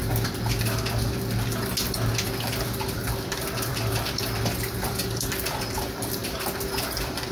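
Light rain falling: a soft even hiss with a few sharp ticks of single drops landing close by, over a faint low steady hum.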